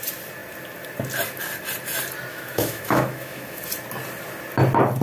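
Kitchen knife cutting hake into pieces on a cutting board: several knocks of the blade against the board, the loudest pair near the end, with faint rubbing between.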